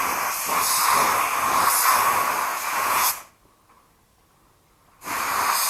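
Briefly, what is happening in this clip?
Suction-feed spray gun hissing as compressed air atomises paint. The hiss starts and stops sharply as the trigger is pulled and released.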